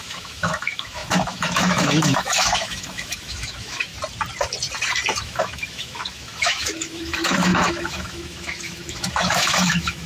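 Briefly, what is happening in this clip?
Shallow stream water splashing and sloshing as a dense mass of eel-like fish thrashes and is grabbed by hand.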